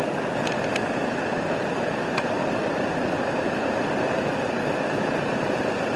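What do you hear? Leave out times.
The four Wright R-3350 radial piston engines of a B-29 Superfortress running at idle while the bomber stands parked: a loud, steady propeller drone that holds the same pitch throughout.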